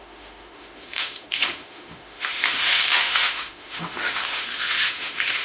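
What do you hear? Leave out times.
Plastic bubble wrap crinkling and rustling as it is handled and pulled from around products in a cardboard box.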